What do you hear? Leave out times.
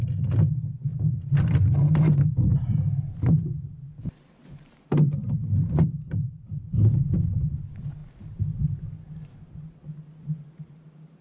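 Irregular knocks, clunks and rattles of gear being handled and fastened in a canoe as it is readied to be carried over a portage.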